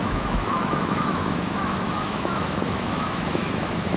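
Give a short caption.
Cats eating treats off the ground at close range: faint scattered chewing clicks over a steady low background.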